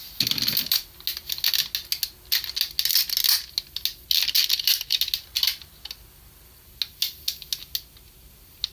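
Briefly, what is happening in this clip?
Plastic parts of a DX Cho ToQ-Oh combining train-robot toy being handled and fitted together by hand.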